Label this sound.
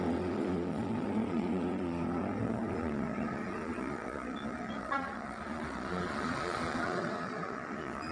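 vehicle engine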